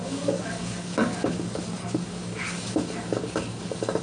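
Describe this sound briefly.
Scouring sponge scrubbing a wet stainless steel saucepan, with many short sharp clicks and knocks of the metal pot as it is handled and tipped.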